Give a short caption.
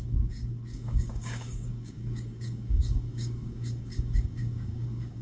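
Marker nib rubbing and scratching across cardstock in irregular short colouring strokes, over a steady low hum.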